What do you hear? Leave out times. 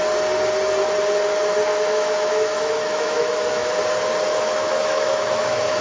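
Union BFT125/5 horizontal boring machine's table feed drive running as the table traverses in and out on feed: a steady motor whine.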